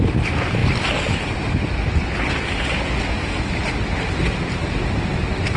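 Steady low rumble of a motorboat's engine with the wash of water against the hull, heard from on board, and wind buffeting the microphone.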